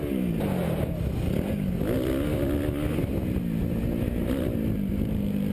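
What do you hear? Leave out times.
Motocross dirt bike engine revving up and down as the rider accelerates, shifts and rolls off around a dirt track.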